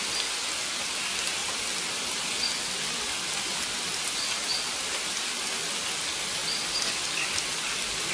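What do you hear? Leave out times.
Steady rush of a waterfall.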